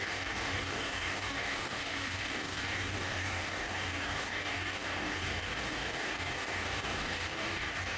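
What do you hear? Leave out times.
Band sawmill running and sawing a large teak log, a steady machine noise.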